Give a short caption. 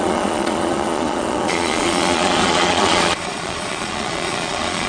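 Horizontal metal-cutting bandsaw switched on and running, its blade cutting through aluminium round bar.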